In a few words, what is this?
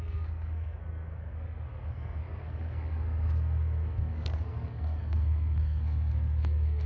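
vehicle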